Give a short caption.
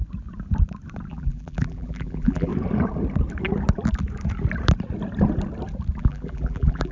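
Shallow sea water heard from just beneath the surface: a muffled low rumble of the surf, with many sharp clicks and crackles throughout.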